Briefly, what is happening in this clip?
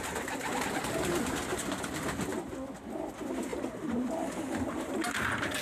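Domestic pigeons cooing inside a loft, a steady overlapping murmur of calls.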